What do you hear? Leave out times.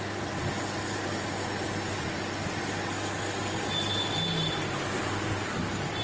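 Bajaj air cooler running with its replaced motor: a steady hum with a rushing noise of air and of water from the submersible pump running over the wet honeycomb cooling pads, a sign that the cooler works again.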